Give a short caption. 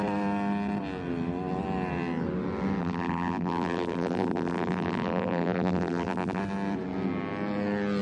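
Racing motorcycle engines revving hard as bikes pass through a corner, several at once, the pitch climbing and dropping again and again as riders shift and brake.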